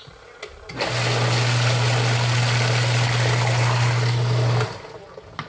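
Wash motor of a HomHum twin-tub portable washing machine running with its wash tub empty: a loud, steady low hum over a rushing noise. It switches on suddenly about half a second in and cuts off about a second before the end.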